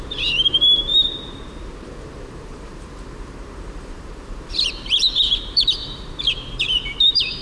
Millbank, Westminster, London, UK - A Robin in a tree.
I just acquired a parabolic reflector and wanted to try recording this Robin I hear everyday at work. It sits in the same tree without fail, every morning and evening. (and sometimes all day) Recorded into mixpre6 with Mikro-Usi